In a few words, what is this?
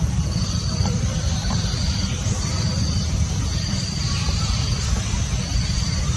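insect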